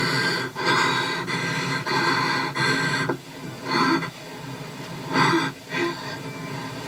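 Gasping, breathy sounds from a film soundtrack played on a television: a long run of gasps, then two short gasps.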